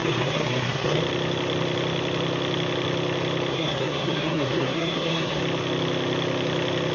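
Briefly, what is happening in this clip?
Yuchai YC15-7 mini excavator's diesel engine running at a steady speed while the boom and bucket dig and lift from a dirt pile.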